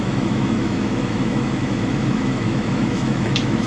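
Ninja AF451 air fryer's fan running with a steady hum, with a few faint clicks about three seconds in.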